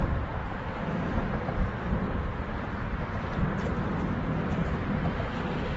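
Wind buffeting an action camera's microphone: a steady, uneven low rumble with no distinct events.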